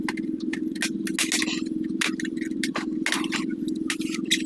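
Plastic palmrest top cover of an HP 2000 laptop being pried off the base by hand: a run of sharp plastic clicks and snaps as the retaining clips let go, over a steady low hum.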